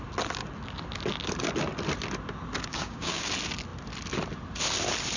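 Plastic grocery bag rustling and crinkling while items are rummaged out of it, with scattered light clicks and knocks of packaging being handled. The loudest rustle comes near the end.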